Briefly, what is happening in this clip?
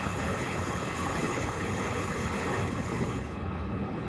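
Metra commuter train running at speed, heard from inside the cab car.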